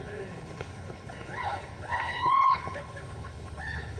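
A woman's voice crying out at a distance: a couple of short high-pitched cries, then one longer held cry a little past two seconds in.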